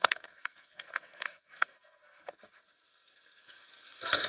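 Footsteps crunching over gravel and loose dirt, then about four seconds in an airsoft electric gun opens up on full auto, a loud, fast, even rattle of shots that is the loudest sound here.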